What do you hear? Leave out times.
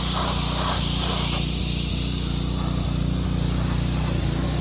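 Pressure washer running with a steady hum.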